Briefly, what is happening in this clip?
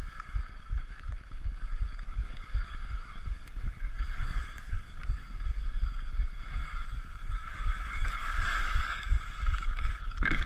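Wind buffeting an action camera's microphone as a skier runs downhill.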